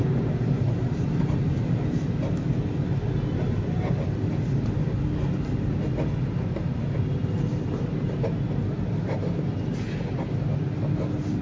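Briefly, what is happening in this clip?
Pen scratching on notebook paper as handwriting is written in short strokes, over a steady low background hum.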